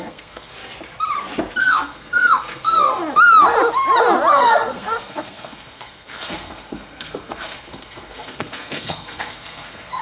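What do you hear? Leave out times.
A litter of three-week-old Doberman puppies crying.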